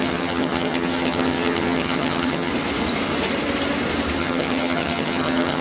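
Flake ice machine running: a steady mechanical drone as the scraper assembly turns inside the freezing drum, with a constant crackle of ice being scraped off the drum wall and a short high chirp recurring about once a second.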